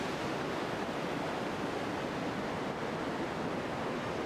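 Steady rushing of a swollen, muddy river in flood, churning over boulders and rocks.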